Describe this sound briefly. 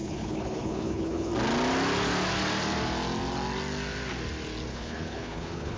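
A drag-racing car's engine held at the line.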